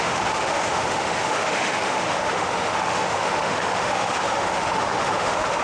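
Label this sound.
water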